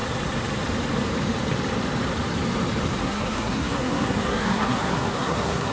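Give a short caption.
A 2017 Kia Rio's 1.6-litre naturally aspirated inline-four idling steadily.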